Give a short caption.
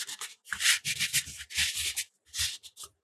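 Fingers rubbing a printed photo flat onto a sketchbook page, a run of short, hissy strokes of skin and paper on paper.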